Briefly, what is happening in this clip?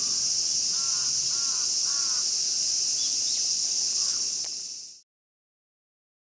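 Steady high-pitched chorus of cicadas.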